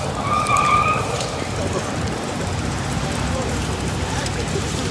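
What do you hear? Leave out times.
A steady low hum of outdoor street background.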